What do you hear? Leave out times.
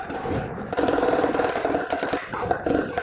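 Metal spatulas scraping and chopping on a chilled stainless-steel cold plate, working cream and chocolate syrup into rolled ice cream, with rapid taps and rasping scrapes throughout.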